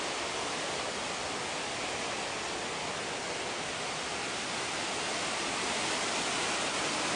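Steady rushing roar of the Tad Somphamit waterfall's Mekong rapids pouring over rock ledges, growing a little louder about six seconds in.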